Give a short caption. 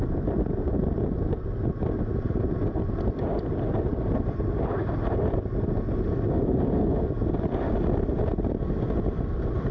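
Motorcycle riding at road speed, heard through a helmet-mounted microphone: steady wind rush over the engine running underneath.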